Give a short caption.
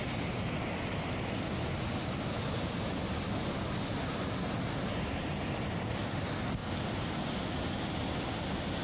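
Muddy floodwater pouring over a rocky waterfall.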